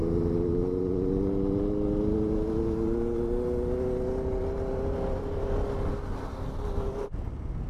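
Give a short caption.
KTM Duke 200's single-cylinder engine running as the bike rides along, over a heavy low rush of wind on the microphone.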